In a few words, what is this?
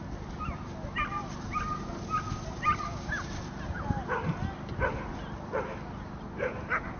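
dog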